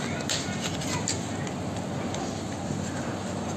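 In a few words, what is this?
camera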